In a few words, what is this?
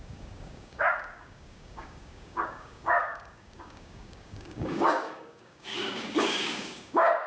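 dog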